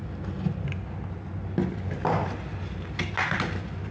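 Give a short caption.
Handling noises of sandpaper, wooden blocks and a plastic glue bottle on a tabletop: a scatter of short knocks and rustles.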